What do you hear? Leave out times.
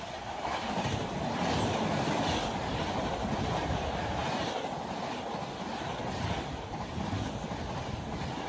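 LHB passenger coaches of an express train rushing past at speed, with a steady roar of wheels and air and a repeated clatter of wheels over rail joints.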